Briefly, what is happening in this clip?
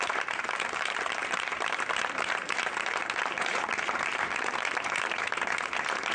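Audience applauding.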